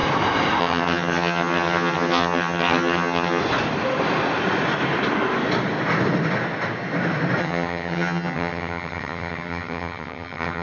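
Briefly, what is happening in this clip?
Loaded container wagons of a long freight train rolling past close by: steady wheel-on-rail noise.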